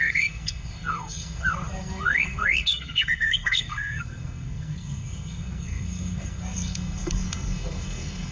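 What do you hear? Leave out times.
Black-tailed white-rumped shama (murai batu) singing.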